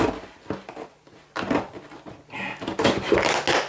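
Cardboard shipping box being cut and torn open with a hand tool: a run of rough scraping and ripping strokes, quickest near the end as the top flap is pulled up.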